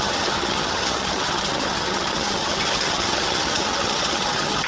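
Rabbit meat and vegetables frying in a pan over a gas flame, a steady sizzle. A couple of sharp knocks near the end.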